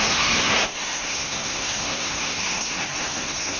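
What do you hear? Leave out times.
CNC plasma torch cutting steel sheet.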